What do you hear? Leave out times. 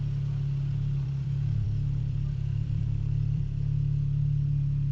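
1982 Volkswagen Rabbit Caddy pickup engine running steadily at idle shortly after a cold start.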